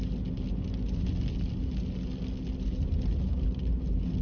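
Car driving along a snow-covered road, heard from inside the cabin: a steady low rumble of engine and tyres.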